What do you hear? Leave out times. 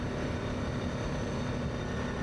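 ATV engine running steadily at cruising speed while riding along a gravel road.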